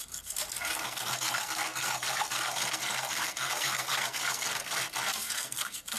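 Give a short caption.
A wire whisk stirring powder into water in a metal pot, its wires scraping and clicking rapidly against the pot's sides and bottom, stopping briefly a few times. The jelly powder is being dissolved in cold water before the heat goes on.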